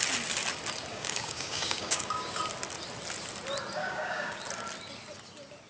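Outdoor ambience with scattered short bird calls over light clicking and rustling, fading out near the end.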